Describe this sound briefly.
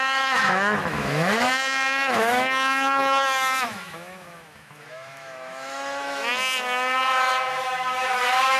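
Polaris PRO RMK snowmobiles' two-stroke engines revving hard in deep powder.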